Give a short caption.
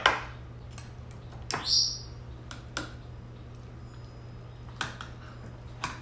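Metal knife and spatula clinking and scraping against a glass loaf pan and a plate.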